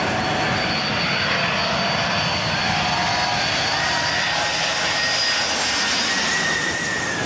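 Boeing 747 jumbo jet's four jet engines running loud as it passes low overhead on its landing approach: a steady rush with a high whine over it, easing off near the end.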